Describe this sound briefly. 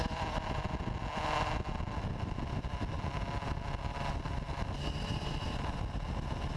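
Motorcycle engine running at road speed under heavy wind rush on the microphone.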